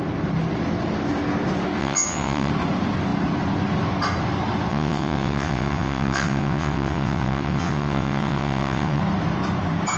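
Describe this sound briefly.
Steady street traffic noise: engines running with a continuous low rumble as motor scooters pass, with a few sharp clicks along the way.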